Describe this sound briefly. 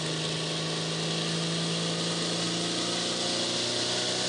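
Turbocharged diesel pulling tractor of the Limited Pro Stock class working under full load against the sled. The engine holds a steady note.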